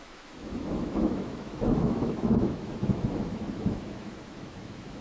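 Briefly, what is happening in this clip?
Steady heavy rain with two rolls of thunder.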